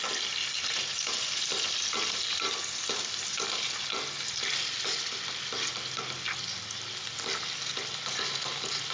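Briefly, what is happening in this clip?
Sliced pig liver sizzling in hot lard in a stainless steel pot as it is stir-fried with chopsticks, which click and scrape against the pot again and again.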